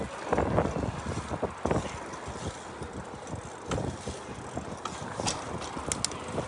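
Wind buffeting the microphone in uneven gusts and thumps while riding a bicycle along a city street, with traffic noise behind.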